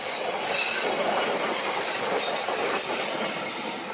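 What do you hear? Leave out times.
Executive-class passenger coaches of a train rolling past at close range, steel wheels running over the rails in a steady, loud rumble.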